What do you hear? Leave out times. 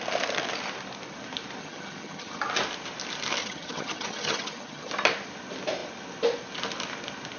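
Plastic bag of rice being handled and opened by hand, crinkling and rustling, with scattered sharp clicks.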